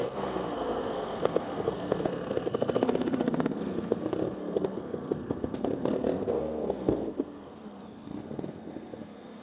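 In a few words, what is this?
motorcycle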